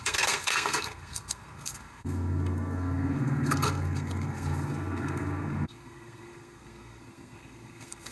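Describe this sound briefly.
A few sharp knocks.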